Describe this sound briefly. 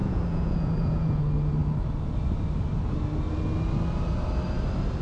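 Yamaha FJR 1300's inline-four engine running under way, its pitch rising and falling with the throttle.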